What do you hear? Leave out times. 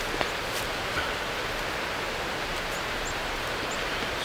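Soft rustling and a couple of small crackles as moss and forest litter are handled and pressed down by hand, over a steady outdoor hiss.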